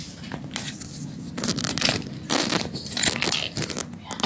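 Handling noise as a phone camera is picked up and set back down: a string of rubs, knocks and sharp clicks, the loudest a brief rustle about two and a half seconds in and a sharp click about a second after it.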